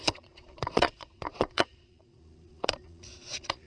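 Handling noise: several sharp clicks and light rubbing and scraping, scattered through the first three seconds, with a soft hiss a little after. Under it runs a steady hum, and the small tiled room makes everything sound close and boxy.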